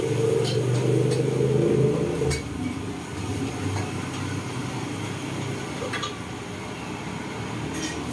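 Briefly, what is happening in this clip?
Metal ladle clinking and scraping in a steel wok during stir-frying, over the steady rush of a high-flame gas wok burner and the sizzle of frying vegetables.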